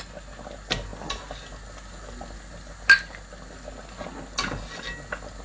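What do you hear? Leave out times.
Thick chicken corn soup being ladled from a pot into a bowl: the ladle clinks sharply against the pot and bowl several times, with soft pouring and splashing of the soup.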